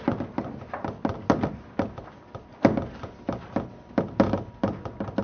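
Chalk on a blackboard writing Chinese characters: a quick, irregular run of short taps and scratches, several a second, as each stroke is made.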